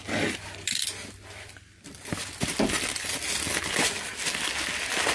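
Plastic poly mailer being torn open, two sharp tearing rips near the start, followed by quieter crinkling and rustling of the plastic wrapping.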